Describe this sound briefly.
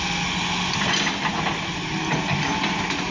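Hitachi crawler excavator's diesel engine running steadily as the machine works its boom and bucket, with frequent sharp knocks and clanks from the bucket and arm.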